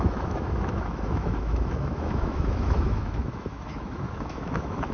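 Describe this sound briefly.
A vehicle driving slowly on a rough gravel forest road: tyres rolling over gravel and dirt with a low rumble, and wind buffeting the microphone.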